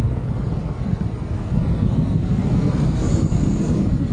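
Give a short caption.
Wind buffeting the microphone of a camera carried on a tandem paraglider in flight.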